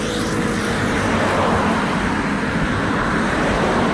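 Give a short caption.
Road traffic.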